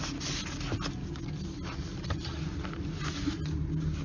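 Soft rustling and sliding of paper as journal pages and card inserts are handled, with a few faint ticks of paper edges, over a low steady room hum.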